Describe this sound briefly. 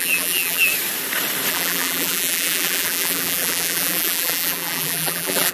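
Oxy-fuel cutting torch hissing steadily as it burns through thick steel plate.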